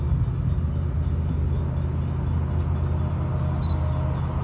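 Diesel-electric locomotive engines of a Norfolk Southern freight train running as it approaches, a steady low drone.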